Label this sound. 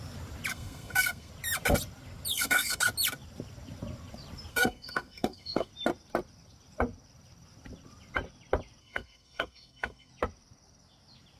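knocking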